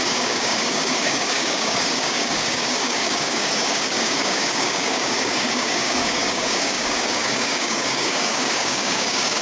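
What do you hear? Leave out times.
A shallow mountain stream running over rocks, a steady rush of water.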